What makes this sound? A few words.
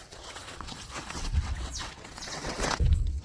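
footsteps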